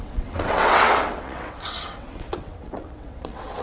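Handling noise from plastic humidifier parts on a wooden desk: a rubbing slide about a second in, then a few light clicks and knocks as the control top is lifted off the bead-filled water tank.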